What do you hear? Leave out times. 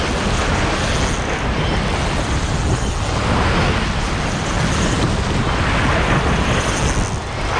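Wind buffeting the microphone over sea waves.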